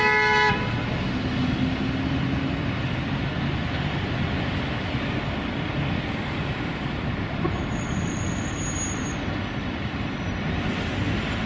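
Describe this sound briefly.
City street traffic, vehicles' engines and tyres running steadily.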